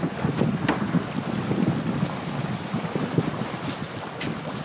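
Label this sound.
sailboat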